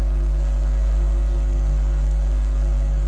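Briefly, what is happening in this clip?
Steady electrical mains hum with many evenly spaced overtones, picked up on the recording line.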